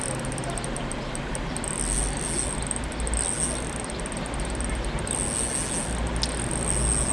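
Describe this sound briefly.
Steady rush of flowing river water.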